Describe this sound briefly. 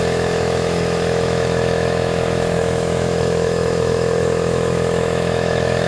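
Small outboard boat motor running with its propeller under creek water, rigged to drive a water pump.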